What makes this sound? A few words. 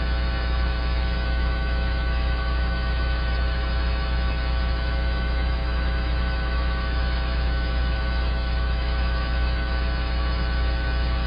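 electrical hum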